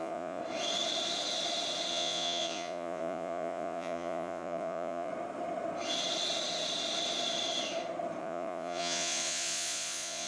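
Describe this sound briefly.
A steady drone from the oilfield engine and gas setup runs throughout.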